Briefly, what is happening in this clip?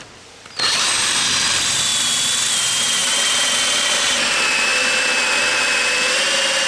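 Cordless drill briefly driving screws in short bursts.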